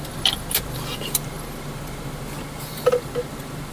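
Proton Saga VVT's 1.3-litre engine idling steadily, heard from inside the cabin, with several sharp clicks in the first second and a half as the automatic gear selector is shifted into drive.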